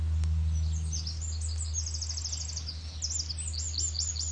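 A songbird singing high: a rapid trill of chirps about two seconds in, then a run of quick sweeping notes, over a steady low rumble.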